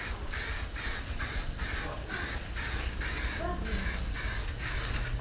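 Aerosol spray paint can sprayed in short repeated bursts of hiss, about two a second, over a steady low rumble.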